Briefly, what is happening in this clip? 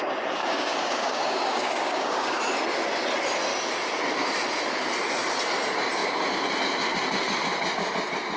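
Freight train of enclosed autorack cars rolling past close by: a steady rumble and rattle of steel wheels, with repeated clicks as they cross rail joints.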